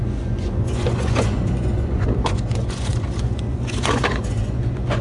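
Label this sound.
handling noise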